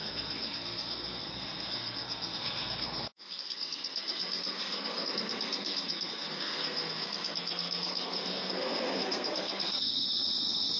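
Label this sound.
birds and insects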